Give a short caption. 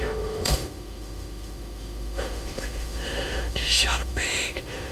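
A bow fires an arrow into a hog.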